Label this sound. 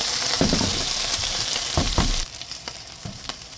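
frying fish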